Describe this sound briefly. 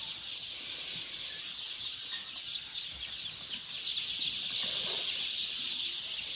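A brood of newly hatched chicks peeping continuously, many high-pitched calls overlapping.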